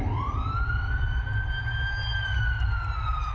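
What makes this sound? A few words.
siren effect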